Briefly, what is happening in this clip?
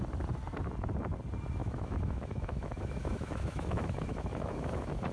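Wind buffeting the microphone on a moving motor scooter, over the rumble of the scooter and the motorbike traffic around it.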